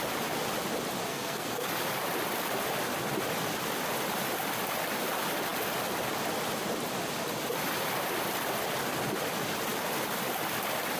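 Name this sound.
ocean waves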